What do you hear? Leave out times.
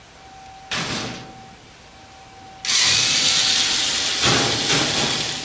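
Cordless drill/driver backing screws out of a sheet-metal cover plate on a clothes dryer's back panel.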